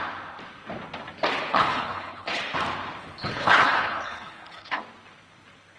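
Squash rally: the ball is hit by the rackets and smacks off the walls of a glass court, a sharp impact about once a second with a hall echo after each. The hits stop about five seconds in.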